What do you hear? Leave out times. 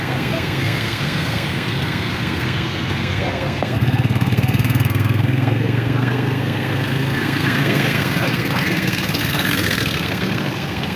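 Street din of many indistinct voices talking at once over the steady hum of vehicle engines running.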